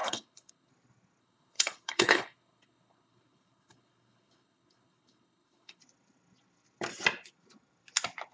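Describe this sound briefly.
Adhesive tape being pulled off a roll in several short rips, in two bunches, with faint clicks of handling between.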